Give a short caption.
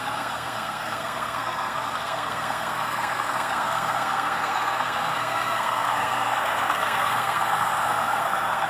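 Model train of diesel locomotives pulling freight cars past: a steady running and rolling noise that grows louder as the train draws near.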